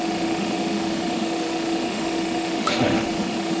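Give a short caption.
A steady hum at one fixed pitch, with several overtones, from an electrical or mechanical device. Faint clicks of PVC pipe fittings and a cement-can cap being handled sound over it.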